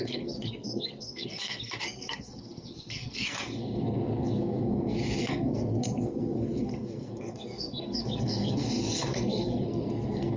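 Birds chirping faintly over a steady low background hiss, with a few soft clinks and scrapes of a steel knife and fork against a ceramic plate as a crepe is cut. The chirps come in short runs, near the start and again near the end.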